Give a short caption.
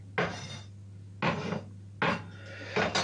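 Microwave oven running with a steady, pulsing hum while it melts a tub of chocolate.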